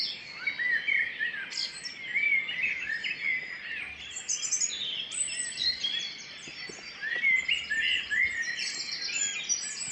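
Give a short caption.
Dawn chorus of several birds singing at once: European robin and wren songs, the wren's rapid high trills recurring several times, among the whistled phrases of a common blackbird.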